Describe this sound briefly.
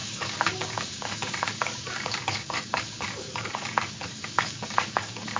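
Wooden spatula stir-frying meat in a metal wok.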